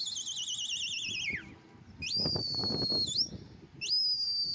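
Loud, shrill human whistling in three blasts. The first is long and warbling and sags slightly in pitch. The next two are shorter and steady, each ending with a quick upward flick in pitch.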